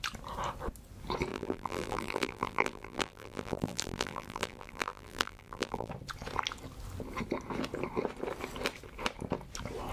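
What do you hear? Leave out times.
Chewing and biting of fresh strawberries with whipped cream: a steady run of short mouth clicks and smacks.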